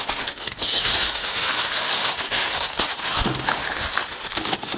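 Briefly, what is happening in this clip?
Aluminium foil being folded and crimped by hand around a large piece of meat: dense crinkling and crackling with sharp crumples throughout.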